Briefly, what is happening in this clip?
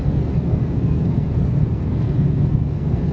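Cabin noise inside an Airbus A330-343 with Rolls-Royce Trent 700 engines, a steady low rumble of the engines and airframe as it rolls along the ground on the way to takeoff.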